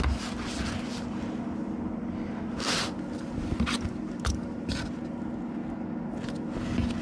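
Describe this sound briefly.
Comic books being packed for shipping: plastic and packing material scraping and crackling as they are handled, with scattered sharp taps and knocks, over a steady hum.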